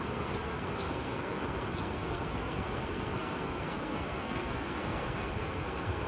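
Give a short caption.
Steady wind and surf noise on an open beach.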